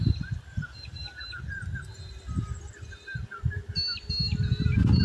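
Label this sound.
wind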